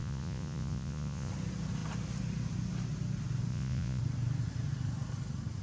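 Steady low background rumble that holds at an even level throughout.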